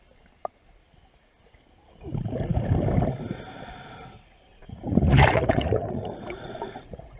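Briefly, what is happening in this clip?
A diver's breathing regulator underwater.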